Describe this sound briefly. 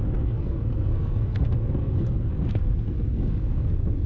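Steady wind rumble on the microphone of a moving bicycle.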